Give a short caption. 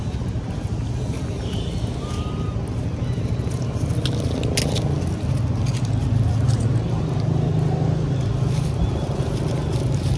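Steady low rumble.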